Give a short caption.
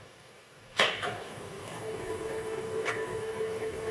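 A few knocks and clatters of tools being handled.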